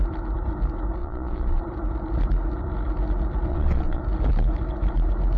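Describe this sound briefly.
Riding noise from a Hiboy S2 Pro electric scooter under way: wind rumbling on the mounted camera's microphone, over a steady hum from the scooter running along the pavement.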